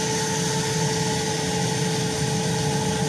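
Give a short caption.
Blower running steadily, forcing air down a pipe into a wood-fired furnace built from an LPG bottle, with the rush of the forced-draft fire.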